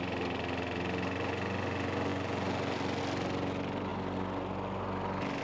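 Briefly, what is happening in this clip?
Walk-behind lawn mower's small single-cylinder engine running steadily on straight octane booster, with no gasoline in the tank.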